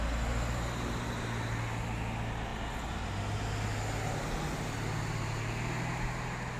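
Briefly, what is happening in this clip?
An engine humming steadily.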